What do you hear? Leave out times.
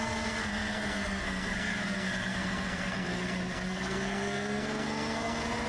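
Sport motorcycle engine at high revs, heard from on the bike, its pitch climbing and dropping again and again through gear changes and corners.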